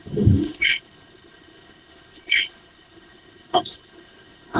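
A few faint computer mouse clicks, a second or more apart, against near silence, as keys are picked one by one on an on-screen keyboard.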